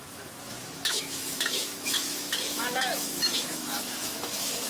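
Stir-frying in a wok: metal spatulas scraping through the food and clanking against the pan several times, over a steady sizzle of frying.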